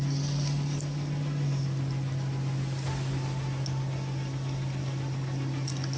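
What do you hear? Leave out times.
Boat motor running with a steady low hum, with a few brief faint clicks over it.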